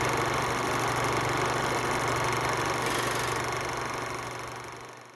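A steady rushing, hiss-like noise with a low hum beneath it. It starts suddenly and fades out slowly over the last two seconds or so.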